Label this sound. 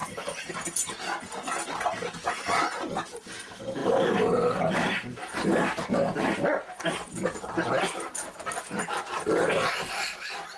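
dog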